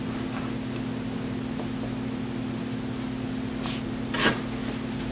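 Room tone: a steady low electrical hum with a faint even hiss, and one brief soft noise about four and a half seconds in.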